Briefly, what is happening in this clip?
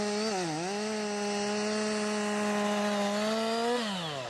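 Large two-stroke chainsaw running at full throttle while cutting into the base of a big tree trunk.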